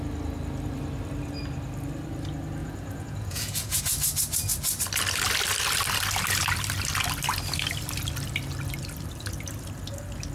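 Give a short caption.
Fish in a bucket pond splashing and thrashing at the water surface in three bouts, each opening with a quick patter of small taps: a feeding frenzy as feed is thrown in.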